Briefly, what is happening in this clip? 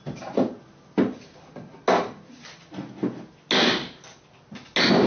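Wooden boards knocking and clattering as closet framing is pried apart and handled.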